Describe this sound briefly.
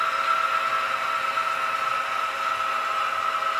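Model diesel locomotive and train running on the track: a steady whirring motor whine with a faint rattle from the wheels and cars.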